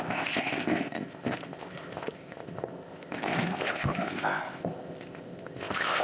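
Water sloshing against a boat hull, with scattered light knocks and taps, as a hooked jack is hand-landed at the boatside. Near the end comes louder splashing as the fish thrashes at the surface.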